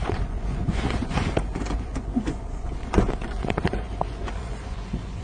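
A few sharp clicks and knocks, scattered a second or so apart, over a low car-engine rumble that fades as the taxi comes to rest.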